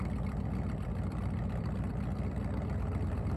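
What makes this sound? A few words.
truck engine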